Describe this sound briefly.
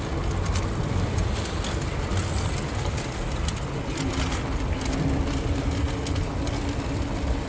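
Aventon Aventure 2 fat-tyre e-bike riding slowly with a child trailer in tow: a steady low rumble of rolling, with scattered light clicks and rattles.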